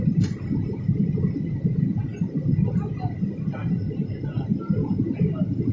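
Jet airliner cabin noise: the steady low rumble of engines and rushing air heard inside the cabin as the plane descends on approach to land.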